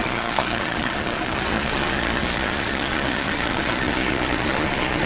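Steady engine and road noise of a vehicle driving along, heard from inside the cabin.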